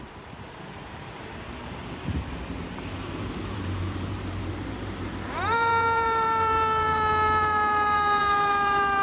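Fire engine siren coming on about halfway through: a quick rise, then a long, slowly falling wail, sweeping up again near the end. It sounds over the low engine rumble of the approaching fire truck.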